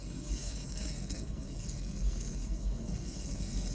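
Flexible-neck butane lighter hissing steadily as its flame is held to a candle wick.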